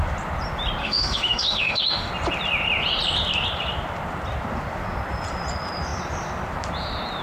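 A songbird singing one quick warbling phrase of varied notes, lasting about three seconds and starting about half a second in, followed by a few faint single calls over a steady outdoor hiss.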